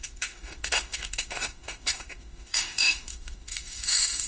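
Small glass and stone beads clicking and rattling inside a small clear plastic container as it is handled and opened, with two sharper clicks about three seconds in and a short rush of rattling near the end.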